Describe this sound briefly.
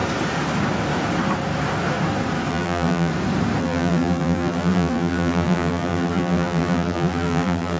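PET bottle recycling line machinery running, a loud steady rushing noise, while shredded PET bottle flakes pour through a chute.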